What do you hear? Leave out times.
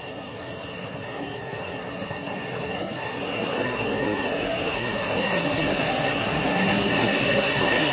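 A new CRRC-built MBTA Orange Line subway train pulls into the station and rolls past along the platform as it brakes.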